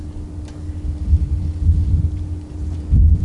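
Wind buffeting an outdoor microphone as an uneven low rumble that grows stronger near the end, with a faint steady hum underneath.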